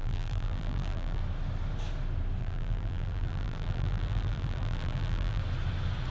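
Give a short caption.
Truck's diesel engine running steadily at low revs, heard from inside the cab as the truck slowly reverses with its trailer.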